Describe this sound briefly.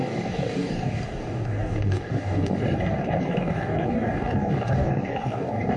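Scuba regulator breathing and bubbles heard underwater through a camera housing. A constant muffled rumble and gurgle.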